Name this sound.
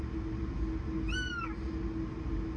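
cat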